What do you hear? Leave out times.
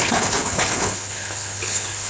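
A German Shorthaired Pointer tearing at a towel.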